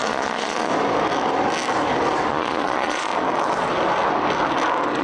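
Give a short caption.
F-35B's single F135 jet engine in afterburner, a loud, steady jet roar as the fighter banks through a high-g turn.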